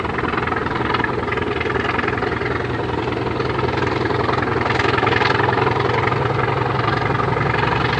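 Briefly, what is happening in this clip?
English Electric Class 20 diesel locomotive D8188, its eight-cylinder English Electric engine running as it hauls a train, growing steadily louder as it approaches.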